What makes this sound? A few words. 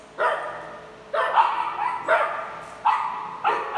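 dog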